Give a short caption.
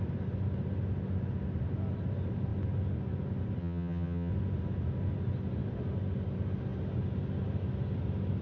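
Steady road noise of a car at highway speed, heard from inside the car: a low rumble of tyres and engine with a constant hum, even throughout.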